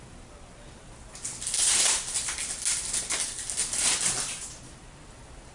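Hockey trading cards being flicked and shuffled through by hand: a run of quick papery rustles and flicks starting about a second in and lasting about three seconds.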